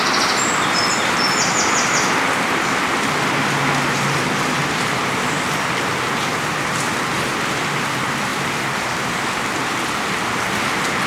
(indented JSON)
{
  "title": "10 Tierney Road - 5am Recording of Thunder, Rain and General Ambience.",
  "date": "2018-07-31 05:00:00",
  "description": "Not the best recording (setup in a hurry, to record the thunder before it passed) using a shotgun microphone sticking out the window. It was the first microphone on hand and I was half asleep and as I said...in a hurry!",
  "latitude": "51.44",
  "longitude": "-0.13",
  "altitude": "51",
  "timezone": "Europe/London"
}